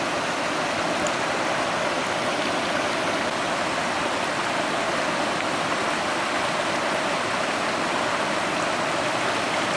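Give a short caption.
Shallow rocky river rushing steadily.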